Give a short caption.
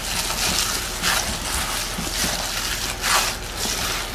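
Raw minced lamb, mixed with spices and egg, being kneaded by a plastic-gloved hand in a steel bowl: a string of irregular soft squelches and rustles.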